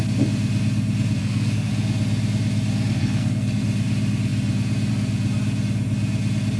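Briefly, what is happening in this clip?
Tractor engine idling steadily with a low, even drone.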